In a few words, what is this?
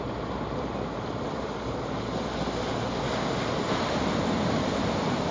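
ocean waves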